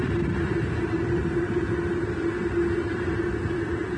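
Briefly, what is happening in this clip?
Wind buffeting an outdoor camera microphone, a flickering low rumble, over a steady low hum.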